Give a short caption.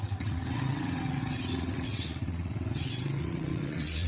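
Small single-cylinder Honda motorcycle engine running.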